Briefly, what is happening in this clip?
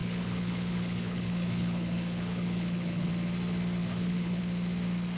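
Race car engine idling steadily.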